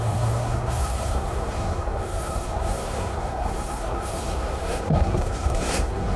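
Soft, repeated swishing of a wide wallpaper brush stroked across a pasted paper backscene, smoothing it flat against the wall, with a short knock about four and a half seconds in.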